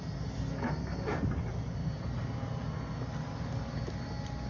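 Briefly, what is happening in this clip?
Heavy excavator's diesel engine running steadily, with scattered metal clanks and squeals from the machine working.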